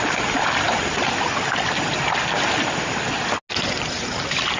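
Water splashing and trickling as netted tilapia thrash in shallow pond water inside a seine net, with a brief break about three and a half seconds in.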